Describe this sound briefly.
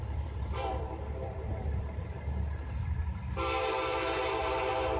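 Diesel-hauled passenger train sounding its horn.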